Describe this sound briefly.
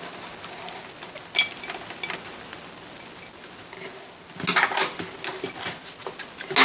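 Small metallic clicks and ticks of a threaded fitting being screwed together by hand: the compression nut of a stainless steel dishwasher supply line turned onto a brass adapter.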